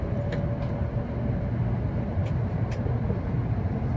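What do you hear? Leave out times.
Steady running noise of a 700 series Shinkansen heard from inside the passenger cabin: a low rumble of the train on the track with a faint steady hum above it and a few light ticks.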